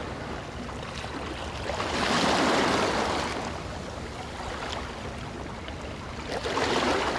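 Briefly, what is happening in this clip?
Sea waves washing in.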